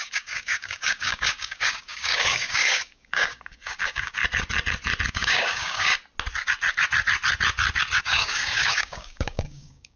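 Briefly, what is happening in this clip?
Pressed highlighter powder scraped and dug out of a plastic makeup palette with a pointed tool.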